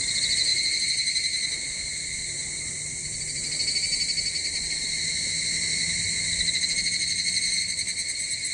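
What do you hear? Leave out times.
A chorus of higurashi (evening cicadas, Tanna japonensis) singing.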